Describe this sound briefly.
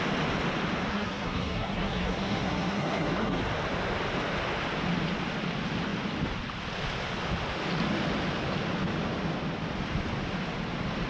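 Surf breaking and washing over a pebble beach, a steady rushing, with wind rumbling on the microphone.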